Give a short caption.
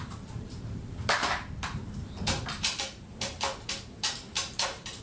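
A crow's beak pecking and knocking at the hard plastic pieces of a slow-feeder puzzle board on a glass tabletop.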